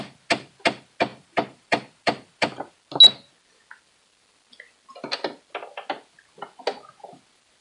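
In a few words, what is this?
sewing machine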